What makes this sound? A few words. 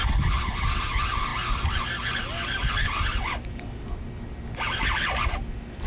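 fishing reel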